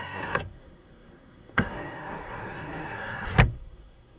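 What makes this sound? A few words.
power window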